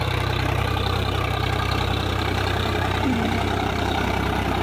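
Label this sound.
tractor engine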